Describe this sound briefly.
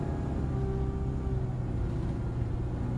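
Diesel engine and drivetrain of an Alexander Dennis Enviro200 single-deck bus heard from inside the passenger saloon. The engine holds a steady drone.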